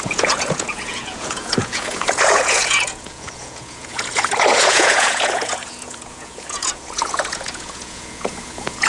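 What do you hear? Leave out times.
A hooked largemouth bass thrashing and splashing at the water's surface as it is played to the boat, in several bursts.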